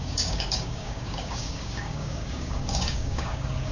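Plastic pens being slid one by one under rubber bands around a small metal tin: light handling with a few sharp clicks, two close together about half a second in and more around three seconds.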